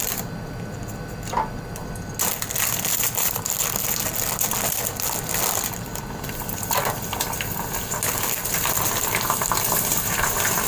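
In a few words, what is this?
frying oil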